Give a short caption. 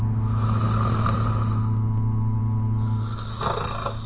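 A man snoring in his sleep.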